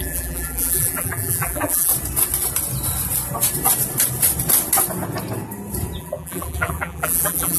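Gamecock beating its wings in flurries while held in a man's hands, feathers rustling, loudest about halfway through, with chickens clucking now and then.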